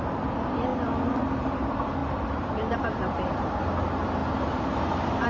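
Steady hum of city road traffic from a busy road below, with a low, held engine-like tone coming and going.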